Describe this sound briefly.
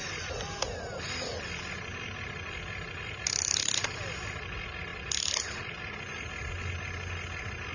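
Huina RC excavator's electric motors and gearing whining as the boom, arm and bucket move, the whine holding steady pitches that shift as one movement stops and another starts.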